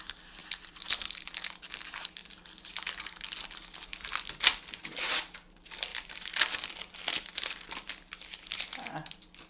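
An Avacyn Restored Magic: The Gathering booster pack's wrapper being torn open and crinkled by hand: irregular crackling rustles, with the loudest crinkles about halfway through.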